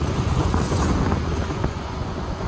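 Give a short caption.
Wind buffeting the microphone of a moving motor scooter, a steady dense rumble, with the scooter's running and road noise underneath.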